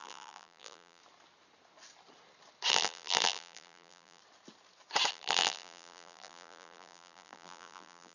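Airsoft gun firing four short bursts in two pairs: one pair about two and a half seconds in, the other about five seconds in.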